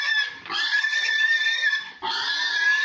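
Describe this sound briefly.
A domestic pig squealing while men hold it down.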